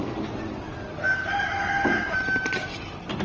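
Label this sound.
rooster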